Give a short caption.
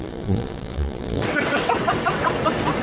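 Sharp smacks of a stick striking a man's backside in a mock punishment.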